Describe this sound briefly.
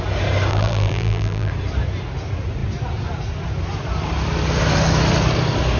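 Road traffic passing close by.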